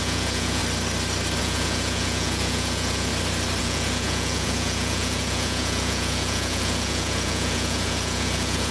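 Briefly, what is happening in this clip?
An engine idling steadily at an even speed, with a constant hiss over it and no change throughout.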